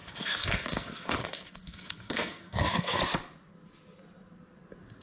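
Paper inserts and packaging rustling and crinkling as they are handled, in several bursts, stopping about three and a half seconds in; a couple of faint clicks follow near the end.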